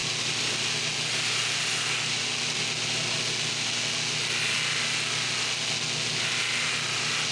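Motor-driven wheel on a bench spindle running steadily while a small brass dagger fitting is held against it: a constant motor hum under a loud abrasive hiss.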